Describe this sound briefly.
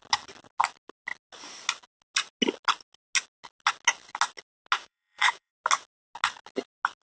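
Mouth sounds of someone chewing soft salty liquorice candy.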